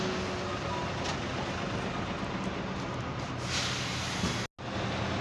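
City bus engines running with a steady low drone, and a short hiss of air about four seconds in. Near the end the sound drops out completely for a moment.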